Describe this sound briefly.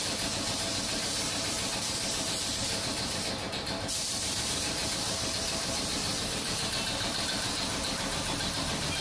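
Steady street and yard background noise.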